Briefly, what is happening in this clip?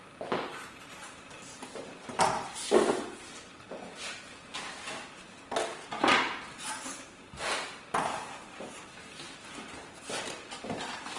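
Foam board being cut with a craft knife by hand: an irregular series of short scraping strokes.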